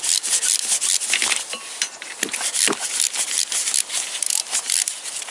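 Ratchet wrench with socket and extension clicking in quick, uneven runs of ticks as a flywheel bolt is spun out.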